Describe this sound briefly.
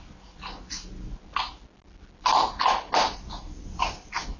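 Raccoons crunching dry pet kibble.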